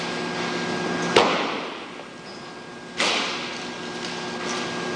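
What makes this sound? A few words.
rifle drill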